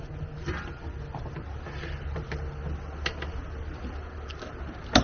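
Light scattered clicks and taps of a screwdriver and hands working the wiring of an RV converter panel, with one sharper knock near the end, over a low steady hum.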